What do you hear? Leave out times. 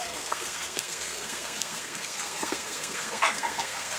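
Cat eating dry kibble from a plastic bowl.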